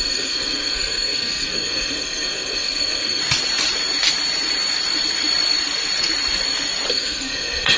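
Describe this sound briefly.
Machete blade striking and cutting a bamboo slat as it is split and shaved. A few separate sharp knocks come early.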